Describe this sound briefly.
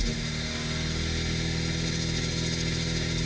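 Supercharged 999cc five-port A-series inline-four engine running on an engine dyno.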